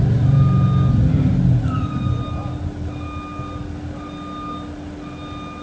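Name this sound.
construction machine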